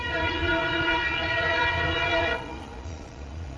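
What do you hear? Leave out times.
Air horn of an approaching ALCo diesel locomotive sounding two blasts of steady pitch.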